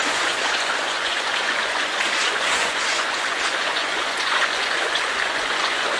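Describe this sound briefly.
Stream water flowing steadily over rocks: an even, unbroken rush of running water, with a few faint ticks now and then.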